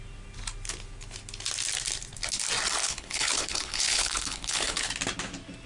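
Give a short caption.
A foil trading card pack wrapper being torn open and crinkled by hand.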